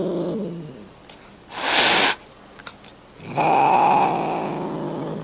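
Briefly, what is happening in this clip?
White Scottish Fold cat making an angry warning display.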